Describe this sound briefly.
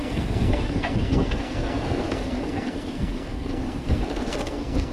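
Wind buffeting the microphone of a camera on a mountain bike ridden fast over a dry dirt trail, with the steady rumble and rattle of the bike over the ground.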